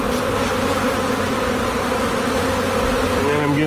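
Honey bees buzzing around an opened hive: a faint, steady hum. A man's voice starts near the end.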